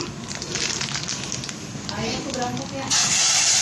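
Plastic bag of fish-bait dough crinkling faintly as it is handled. About three seconds in, a loud steady hiss sets in from the pot of nearly boiling water on the gas burner.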